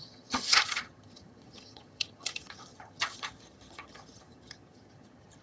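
A sheet of printed photo paper being picked up and handled, rustling and crinkling on and off, loudest about half a second in.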